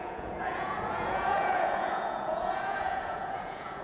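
Several people shouting during a wrestling bout, with the voices overlapping and growing louder about a second in.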